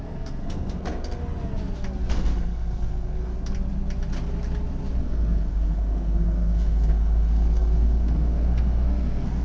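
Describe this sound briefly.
Autosan M12LF CNG city bus engine heard from the driver's cab.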